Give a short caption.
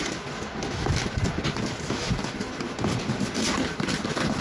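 Cardboard box flaps being pulled open and folded back by hand.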